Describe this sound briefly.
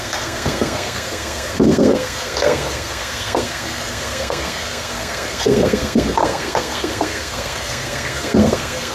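Cooking sounds.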